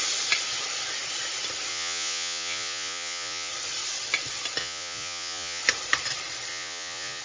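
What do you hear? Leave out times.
Chopped onions, tomatoes, ginger and green chillies sizzling in hot oil in an aluminium pressure cooker while a steel ladle stirs them, clinking against the pot a few times. The sizzle slowly dies down.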